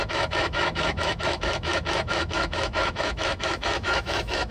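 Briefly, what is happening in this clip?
P-SB11 spirit box sweeping through radio stations.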